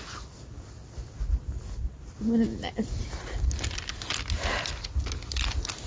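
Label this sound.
tackle packaging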